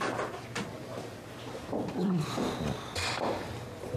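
Low, indistinct vocal sounds in a small room, with a few light clicks and one sharp knock about three seconds in.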